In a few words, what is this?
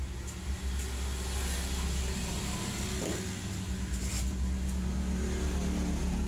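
engine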